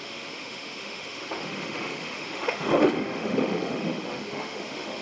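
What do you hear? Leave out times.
Thunderstorm: steady rain with two rolls of thunder.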